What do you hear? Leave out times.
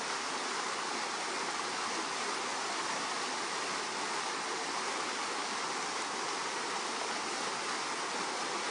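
Mountain stream cascading over boulders: a steady, even rush of water that does not change.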